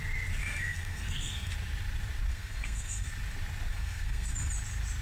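Wild birds chirping with short rising calls in woodland, over a low steady rumble, with a couple of light knocks as wooden boards are handled.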